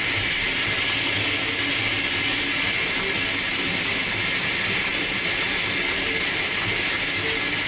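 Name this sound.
water tap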